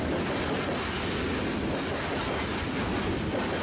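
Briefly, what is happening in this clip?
Loaded coal hopper cars of a heavy freight train rolling steadily past, their wheels running over the rails.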